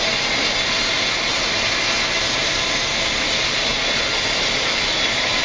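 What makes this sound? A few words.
band saw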